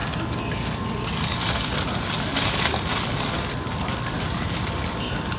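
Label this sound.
paper wrapper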